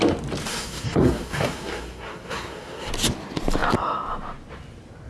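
A door opened by its knob, with several sharp knocks and clicks of the latch and handling, the loudest about a second in, and footsteps.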